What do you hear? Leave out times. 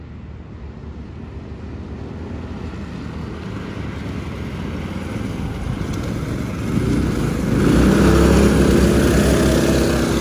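Racing go-kart engines going past.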